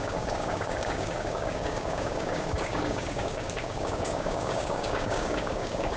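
Thick tomato-and-chickpea curry simmering in a wok: a steady, faint bubbling with many small pops.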